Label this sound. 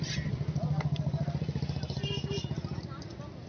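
engine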